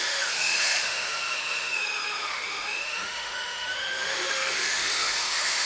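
Heavy electric drill with a long bit boring down into timber, running steadily. Its whine sags about two and a half seconds in as the bit bites into the wood, then climbs back.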